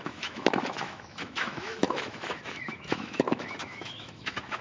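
Tennis rally: racket strings striking the ball back and forth, sharp hits about once a second, with short grunts from the players on some of their shots.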